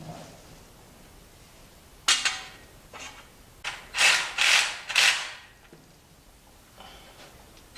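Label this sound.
ratchet wrench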